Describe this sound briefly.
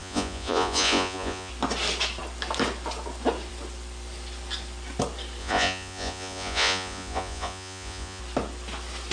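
Steel tire spoons clinking and scraping against a motorcycle wheel rim as a new tire's bead is levered on.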